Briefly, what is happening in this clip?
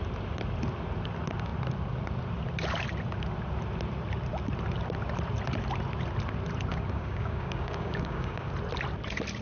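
Shallow muddy water flowing steadily down a channel past a mesh net, with many small sharp splashes.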